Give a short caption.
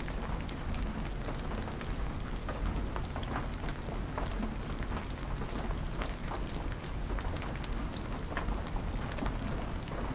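Hard, near-freezing spring rain falling steadily: a dense hiss of countless drops striking, with sharp individual drop hits scattered all through.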